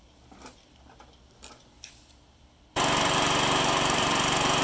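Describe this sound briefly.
A remote-controlled walk-behind mower drives across brick pavers in short bursts, its electric wheel-drive motors whirring and the deck rattling.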